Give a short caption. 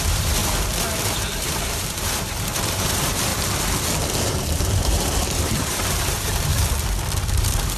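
Hail and heavy rain pelting the car's roof and windshield, heard from inside the cabin: a dense rattle of hard impacts over a low rumble.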